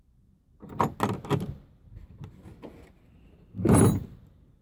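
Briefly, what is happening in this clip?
Knocks, clicks and rustling handling noise of hand work on truck parts.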